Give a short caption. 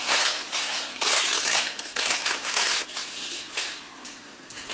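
Rolled oats poured from a crinkling plastic bag into a steel saucepan of milk: a rustling hiss.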